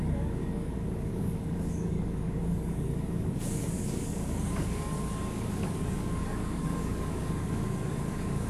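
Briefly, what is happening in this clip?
Mercedes-Benz O-500MDA articulated bus's OM 457 LA inline-six diesel running steadily through its Voith automatic transmission.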